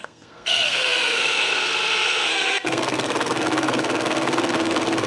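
Milwaukee M18 Fuel Gen 4 cordless impact driver driving a long screw into stacked lumber. After a second, the motor whines up and sags slightly in pitch as it takes the load. About two and a half seconds in, the hammer mechanism kicks in and it impacts rapidly and steadily as the screw seats deeper.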